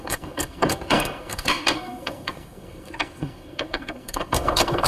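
Irregular sharp clicks and knocks of hands and tools working on a stripped-down car's interior panels and body, the loudest a little after a second in.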